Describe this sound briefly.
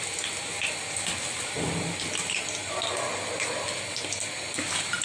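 Hot oil in an iron karahi sizzling and crackling as fried cauliflower pakoras are lifted out with a metal slotted spoon. Sharp pops and clicks are scattered through the steady sizzle.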